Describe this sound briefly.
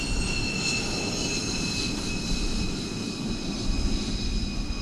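McDonnell Douglas F-15 Eagle's twin jet engines.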